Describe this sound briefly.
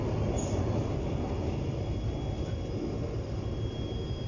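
LVT/S diesel railbus running along the track: a steady low rumble of engine and wheels.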